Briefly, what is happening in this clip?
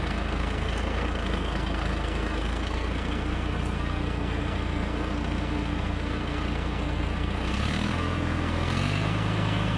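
John Deere 450C crawler dozer's four-cylinder diesel engine running steadily at low idle, below the 1700 rpm at which the transmission pressure should be checked.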